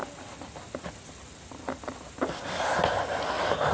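A sheet of copy paper being handled and folded on a table: soft rustling with light scattered taps, a sharp tap about three seconds in, and louder rustling near the end.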